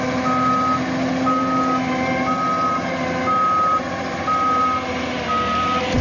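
Reversing alarm on a John Deere 1470G wheeled harvester beeping about once a second, each beep about half a second long, over the steady running of the machine's diesel engine. A deep low rumble comes in near the end.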